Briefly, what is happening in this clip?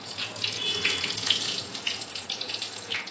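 Gulab jamun dough balls deep-frying in hot ghee.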